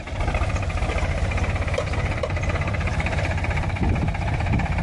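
Diesel tractor engine running steadily with an even low pulse as it pulls a seed drill with a log leveler dragged behind on a chain. Two sharp clicks about two seconds in, half a second apart.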